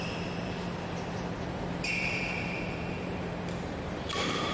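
Badminton rally in a large hall: court shoes squeak briefly on the court mat twice, and rackets strike the shuttlecock with a sharp hit about four seconds in, the loudest sound.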